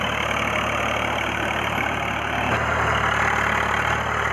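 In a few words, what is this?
model tractor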